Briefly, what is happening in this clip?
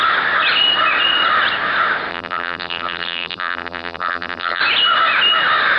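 Birds calling: a dense, continuous run of harsh calls.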